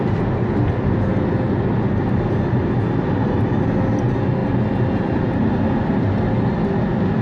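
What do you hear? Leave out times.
Steady road and engine noise heard from inside a car cabin while driving.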